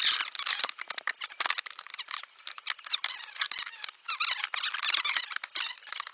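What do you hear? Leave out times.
High-pitched, squeaky chatter with no low end, typical of table talk played back sped up. The voices come out too high and fast to make out words.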